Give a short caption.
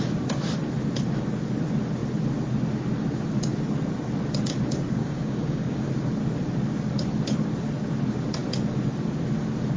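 Computer mouse clicking.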